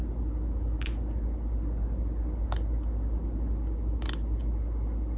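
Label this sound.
sanding sponge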